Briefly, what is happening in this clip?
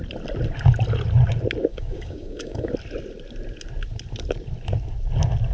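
Water sloshing and gurgling heard underwater through a GoPro's microphone.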